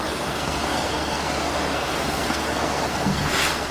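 Hand-held gas torch on a yellow fuel cylinder burning with a steady hiss, starting abruptly with a sharp click and swelling briefly near the end.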